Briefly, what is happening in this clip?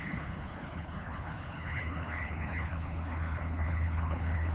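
Crows cawing over and over in short calls.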